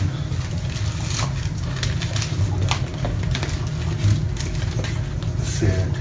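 A puppy's claws clicking and pattering on a hard floor as it plays, with scattered light taps from toys and handling over a steady low room hum. A short pitched sound comes near the end.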